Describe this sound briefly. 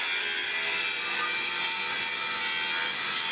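Electric angle grinder with an abrasive disc grinding a cast-iron pump casting: a steady high whine with a gritty hiss of metal being ground away.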